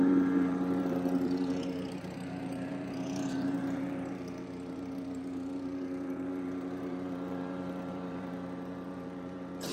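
DK2 Power gas-engine wood chipper running steadily at speed, then about nine and a half seconds in it bites into branches fed into the hopper with a sudden loud burst of chipping.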